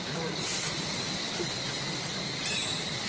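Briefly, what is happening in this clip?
Outdoor ambience: a steady high insect drone under a faint murmur of distant voices, with scattered soft clicks and rustles.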